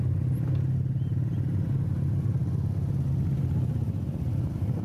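Honda C70 step-through motorcycle's small four-stroke single-cylinder engine running steadily under way, a constant low drone.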